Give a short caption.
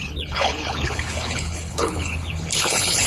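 African elephants drinking at a water trough.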